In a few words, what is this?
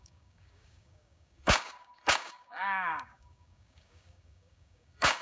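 gunshot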